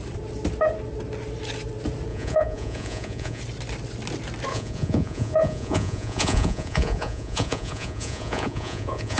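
Checkout barcode scanner giving three short beeps, each a successful item scan, with a few sharp knocks and clatter of goods being handled between them over a steady low hum.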